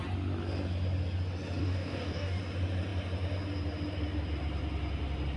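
Heavy diesel cargo trucks climbing a steep grade close by, their engines labouring under load in a loud, steady low drone as they pass one after another.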